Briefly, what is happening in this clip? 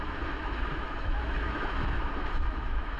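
River running fast in very high water: a steady rush of water, with a heavy low rumble underneath.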